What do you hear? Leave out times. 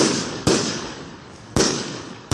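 Aerial fireworks going off.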